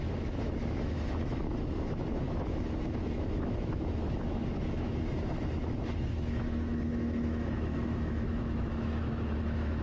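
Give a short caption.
An engine running steadily at speed under a heavy rushing noise.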